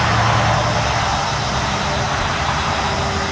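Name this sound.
road traffic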